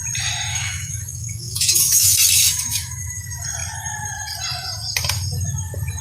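Ficus bonsai being handled while it is wired: a brief rustle of leaves and branches about halfway through, the loudest sound, then a single sharp click a couple of seconds later, over a faint steady low hum.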